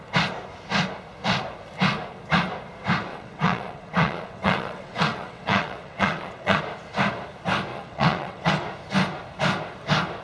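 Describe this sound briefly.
Double-headed Italian steam locomotives FS 625 100 and FS 880 051 working a train.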